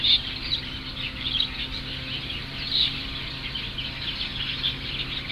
National Museum of Prehistory, Taitung City - Birdsong
Birdsong Traffic Sound, Lawn mower
Taitung County, Taitung City, 博物館路10號, 9 September 2014, 09:49